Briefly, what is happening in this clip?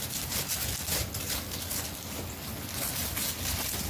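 Dry leaves and ground litter rustling and crackling under footsteps and scampering puppies.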